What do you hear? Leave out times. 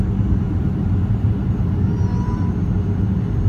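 Steady cabin noise of a jet airliner in flight, heard at a window seat beside the wing engine: a dense low rumble with a faint steady hum, as the plane descends toward landing.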